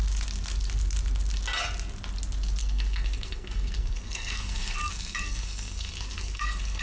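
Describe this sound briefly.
Hot coconut oil sizzling and crackling in a nonstick frying pan with curry leaves, mustard seeds and urad dal: the tempering (tadka) just off the heat.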